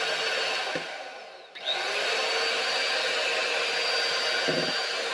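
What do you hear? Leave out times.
Kenwood 250-watt hand mixer running, its twin beaters whisking egg whites in a plastic bowl with a steady electric whir.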